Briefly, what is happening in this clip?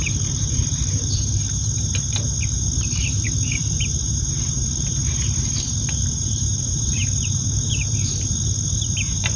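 Young chickens peeping in short, scattered chirps throughout, over a steady high-pitched whine and a low rumble.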